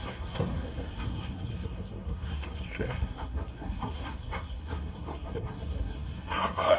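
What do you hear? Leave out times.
A hen sitting on her eggs in a wooden nest box gives clucking, squawking calls as a hand reaches in toward the eggs.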